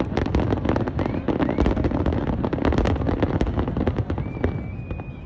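Aerial fireworks shells bursting in quick succession, a thick run of bangs and crackle that thins out about four and a half seconds in.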